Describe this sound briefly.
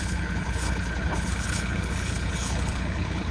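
Cat 304 mini excavator's diesel engine running steadily.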